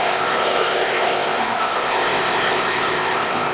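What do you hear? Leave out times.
A vacuum-forming machine's vacuum pump running with a steady, loud hum, drawing the heated thermoplastic sheet down over the mould.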